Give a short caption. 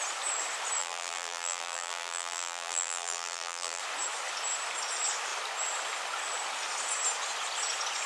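Nature ambience: a steady rushing noise like a stream, with repeated bird chirps and short trills.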